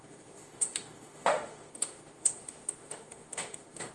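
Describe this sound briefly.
Mouth sounds of someone whose mouth is burning from spicy food: two short huffs of breath and scattered small lip and tongue clicks.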